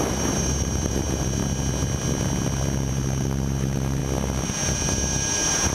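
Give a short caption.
Align T-Rex 600 ESP electric RC helicopter in flight, picked up by a GoPro mounted on its frame: a steady high whine from the motor and drivetrain over the rotor noise.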